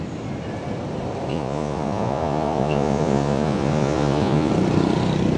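A motor vehicle's engine running, growing steadily louder over several seconds.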